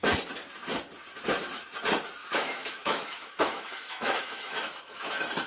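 A round wire birdcage being jumped on and stomped flat: about eleven crunching, rattling impacts of feet on bending metal wire, roughly two a second.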